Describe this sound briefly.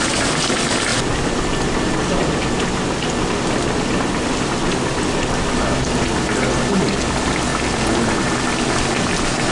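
Breaded pork cutlets deep-frying in hot oil: a dense, full sizzle with fine crackles.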